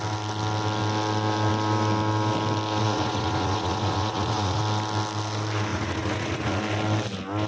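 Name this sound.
brushcutter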